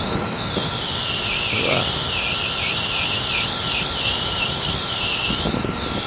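Heavy hurricane rain pouring down in strong wind: a steady, dense hiss.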